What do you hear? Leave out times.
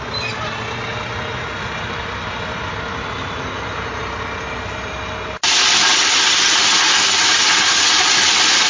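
Dump truck engine running as the bed is raised.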